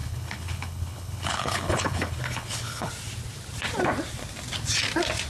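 Pages of a picture book being handled and turned by small hands: faint paper rustles and light taps, with one sharper click a little before the four-second mark.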